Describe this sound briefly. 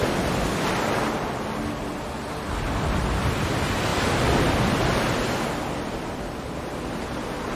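Ocean waves washing in.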